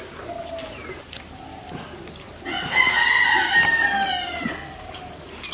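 A rooster crows once, loud and about two seconds long, starting about two and a half seconds in and trailing off in a falling tone, with fainter clucking around it.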